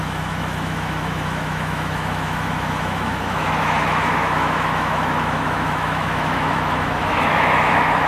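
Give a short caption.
City road traffic heard from a car driving through the streets: a steady low engine hum under the noise of passing vehicles, which swells a few times.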